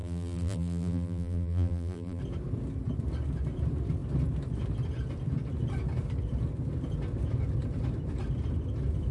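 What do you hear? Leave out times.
Cabin sound of a 2007 Daihatsu Terios TX on the move.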